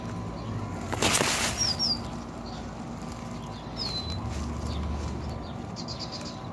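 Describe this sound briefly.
A small bird chirping now and then: short, high, falling chirps, some in quick pairs.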